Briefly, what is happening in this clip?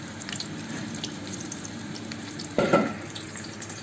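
Hot oil sizzling and crackling in a large aluminium kazan under a layer of meatballs, cabbage leaves and fried potato slices.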